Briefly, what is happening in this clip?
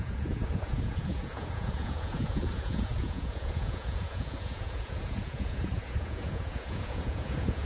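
Low, gusting wind rumble buffeting the microphone of a camera on a moving bicycle.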